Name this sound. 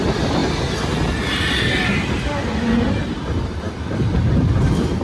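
tram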